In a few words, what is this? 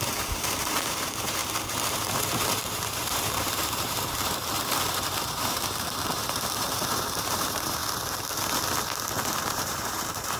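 sparkler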